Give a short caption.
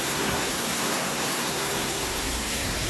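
Mountain stream running: a steady, even rush of flowing water.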